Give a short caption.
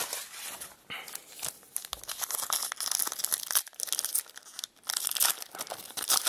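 Plastic wrapper of a pack of baseball cards crinkling in the hands in a rapid, irregular run of crackles, with tearing as the pack is ripped open.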